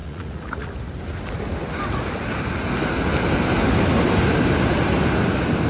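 Ocean surf: a wave breaks and washes up the beach, the rush swelling about one and a half seconds in and staying up, with wind buffeting the microphone.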